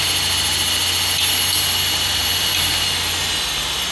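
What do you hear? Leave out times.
Opened computer hard drive spinning its aluminium platter: a steady high whine over a low hum.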